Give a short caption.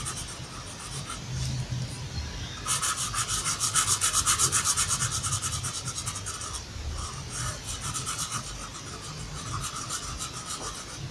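Felt-tip marker rubbing quickly back and forth on paper as it fills in a thick calligraphy stroke, stopping briefly a few times.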